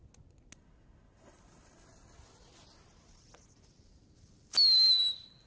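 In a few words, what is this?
firecracker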